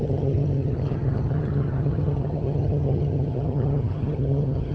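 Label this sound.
boat engine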